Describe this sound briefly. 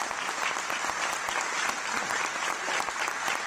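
Audience applauding, a dense, continuous clapping that holds steady throughout.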